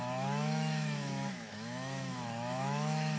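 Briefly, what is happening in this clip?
Petrol string trimmer (whipper snipper) running at high throttle, cutting thick long grass.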